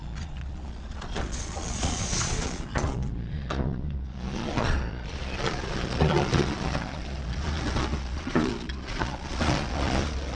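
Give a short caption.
A steady low engine hum runs underneath, with scattered knocks and rustles of cardboard, paper and plastic trash being handled in a dumpster.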